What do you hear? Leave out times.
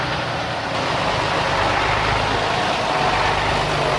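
Scania 4x4 camper truck's diesel engine running at low speed as the truck crawls over a stony riverbed, growing louder as it comes closer.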